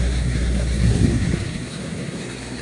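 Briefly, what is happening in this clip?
Steady low hum of machinery from a moored fishing boat.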